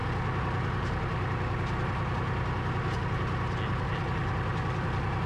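Valmet 359D tractor's diesel engine running steadily under load while pulling a seed drill, heard from inside the cab.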